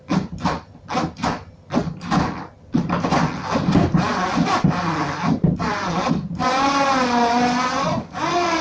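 Hand screwdriver turning out the screws of a Sharp CRT television's plastic back cover: short scraping, creaking strokes about three a second that grow denser. A louder wavering pitched sound runs over it for the last few seconds.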